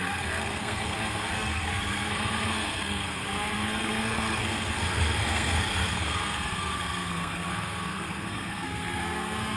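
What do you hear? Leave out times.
Snowmobile engine running steadily under way, its pitch rising and falling with the throttle.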